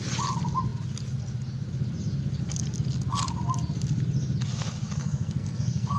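A small engine running steadily in the background, getting louder near the end, with a bird giving a short two-note call three times, about every three seconds.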